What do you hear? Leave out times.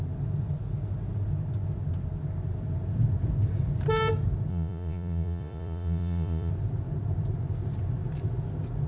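Steady engine and road rumble inside the cabin of a moving Hyundai Grand i10 Nios.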